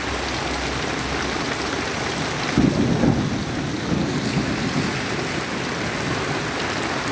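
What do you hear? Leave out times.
Heavy rain falling steadily on an asphalt road and roadside plants, a dense even hiss.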